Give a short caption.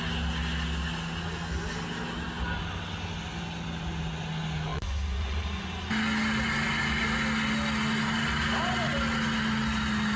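Lifted pickup truck's engine held at high, steady revs.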